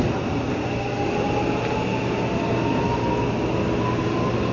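JR West 323 series electric train running on the line, with a rising motor whine as it accelerates over the rumble of the wheels on the rails.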